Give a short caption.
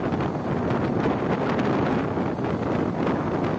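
Wind rushing over the microphone held outside a moving passenger train, with the coaches' running noise underneath, loud and steady.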